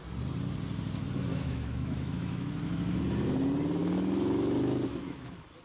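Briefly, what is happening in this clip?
Several Audi performance cars, among them a TT and an RS4 Avant, accelerating hard past one after another. Each engine's pitch climbs steeply and drops back at the gear changes.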